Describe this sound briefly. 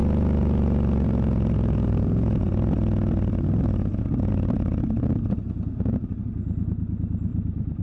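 Triumph Scrambler 1200 XC's 1200 cc parallel-twin engine running under a rider at road speed.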